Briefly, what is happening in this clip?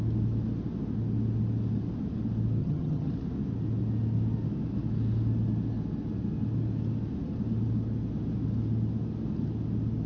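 Cabin noise of a Beech aircraft at takeoff power during the takeoff roll and climb-out: a loud steady low engine drone over a rumble.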